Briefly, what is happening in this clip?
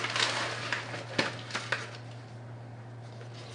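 Paper bag of concrete underlayment powder crinkling and rustling as a plastic measuring cup is scooped into it.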